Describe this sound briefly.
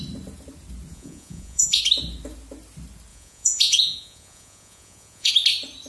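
Caged European goldfinch singing.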